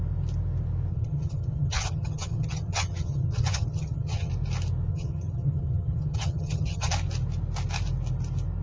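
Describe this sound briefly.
4x4x4 speed cube being turned fast by hand: irregular bursts of plastic clicking and clacking as the layers turn, with short pauses between bursts. A steady low hum runs underneath.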